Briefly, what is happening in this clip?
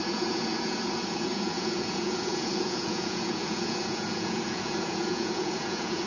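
Two gas blowtorches burning steadily with a continuous hissing rush, their flames heating a piece of knife steel for hardening.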